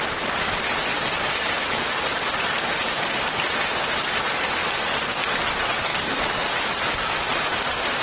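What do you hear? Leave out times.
Heavy rain falling steadily on dense leafy vegetation, an even hiss with no breaks.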